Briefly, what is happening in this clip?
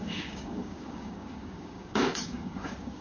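Plastic water bottle knocking on a hard shelf: a sharp clack as it is set down.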